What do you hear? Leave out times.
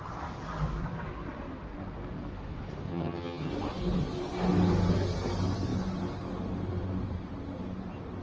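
A flatbed lorry driving past close by.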